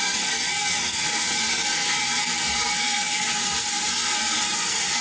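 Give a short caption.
Spark gap of a homemade high-voltage 'scalar machine' firing continuously: a steady sizzling buzz with a fine crackle, unchanged throughout.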